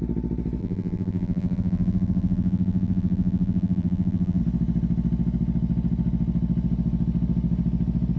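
2013 Kawasaki Ninja 300's parallel-twin engine idling steadily through an aftermarket exhaust just after a cold start, with an even pulsing beat that gets a little louder about one and a half seconds in.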